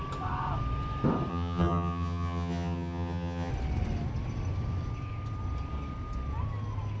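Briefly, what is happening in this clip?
Emergency-vehicle siren wailing. Each cycle rises quickly to a held high note.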